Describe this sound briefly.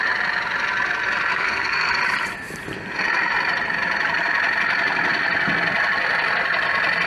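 Sound-fitted OO gauge model diesel locomotive: its DCC sound decoder plays a diesel engine working under load, mixed with the train's wheels running on the track as it hauls a rake of tank wagons past.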